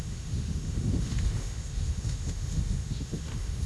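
Wind buffeting the microphone in an uneven, gusting rumble, with a few faint light ticks over it.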